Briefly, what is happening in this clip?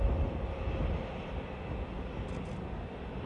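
Diesel locomotives hauling a passenger train past at a distance: a steady engine drone with a high, even whine.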